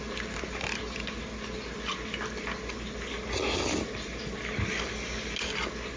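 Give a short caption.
Metal fork clicking and scraping against the inside of an opened tin can of beans, with quiet chewing between scoops. The clicks come scattered and irregular.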